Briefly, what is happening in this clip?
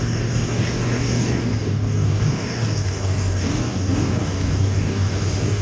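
Demolition derby car's V8 engine running loud and close, heard from inside the stripped cabin.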